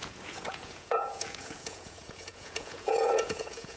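Steel pots and utensils clanking together as they are handled for scrubbing. A sharp clank about a second in rings on briefly, and a louder ringing clatter comes near the end.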